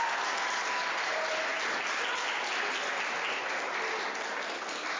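A small crowd applauding, hands clapping densely together, with a few voices calling out over it near the start; the clapping eases off slightly toward the end.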